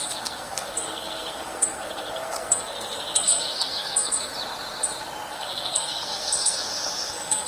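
Chirping insects: trains of rapid high-pitched pulses lasting a second or so, with short, very high chirps repeating about once a second over them.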